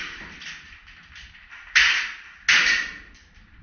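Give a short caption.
Airsoft gunfire.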